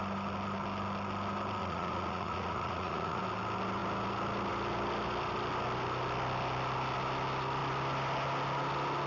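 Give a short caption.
Vehicle engine running steadily on the move, under heavy wind and road noise.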